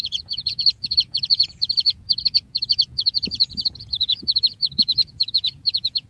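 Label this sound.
bird chicks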